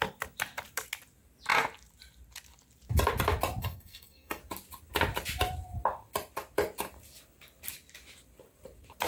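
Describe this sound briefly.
Knife cutting raw chicken thighs on a wooden cutting board: irregular sharp knocks of the blade meeting the board.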